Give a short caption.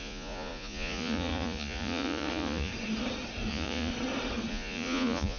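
Knobby mountain-bike tyres rolling on an asphalt pump track, their hum rising and falling in pitch as speed changes over the rollers and berms, over a rushing noise, with a few sharp clunks from the bike.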